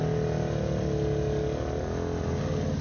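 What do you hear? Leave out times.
ATV engine running continuously, its pitch rising and falling with the throttle.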